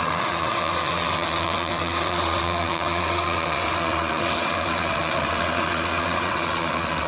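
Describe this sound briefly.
Several diesel tractor engines, among them a Massey Ferguson 385, running hard and steadily under heavy load as they haul a loaded sugarcane trolley.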